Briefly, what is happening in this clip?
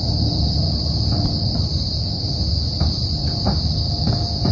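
Industrial production noise: a steady low rumble with a constant high-pitched hiss above it and a few faint, brief tones.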